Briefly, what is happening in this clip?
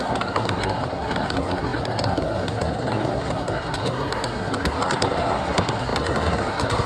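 Large-scale live steam model train, locomotive and freight cars, rolling past on the track: a steady rumble of wheels on rail with many small irregular clicks throughout.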